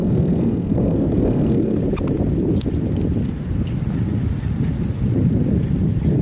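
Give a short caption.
Riding noise from a moving bicycle: wind rumbling over the microphone with tyre noise on the pavement, a steady low fluttering rush.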